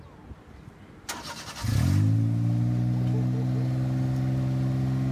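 Honda N360's 660 cc twin-cylinder engine starting: a short burst of cranking, then the engine catches about one and a half seconds in and settles into a steady idle.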